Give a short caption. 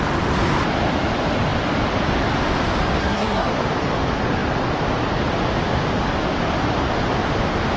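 Kootenai Falls on the Kootenai River, its whitewater rushing in one steady, unbroken sound.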